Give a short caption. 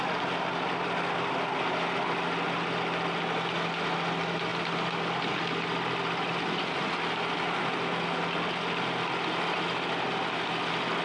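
Engine of a 7¼-inch gauge miniature GP40 locomotive, no. 7443, running at a steady pitch as it pulls the train along the track, with the noise of the wheels rolling on the rails.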